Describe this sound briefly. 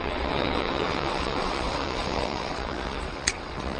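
Sea waves surging and washing over the concrete blocks of a breakwater, with wind on the microphone.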